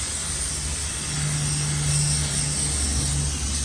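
Airbrush spraying paint: a steady hiss of air, with a low hum coming in about a second in.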